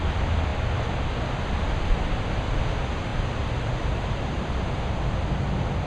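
Steady outdoor background noise: a low rumble with a hiss over it, with no clear animal calls.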